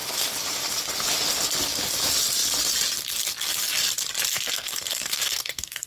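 Clear plastic packaging bag crinkling and crackling as it is handled, a continuous rustle full of small crackles that thins out near the end.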